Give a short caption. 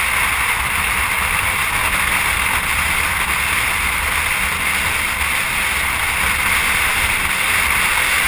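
Steady rushing wind noise over a low rumble, unbroken and even in level.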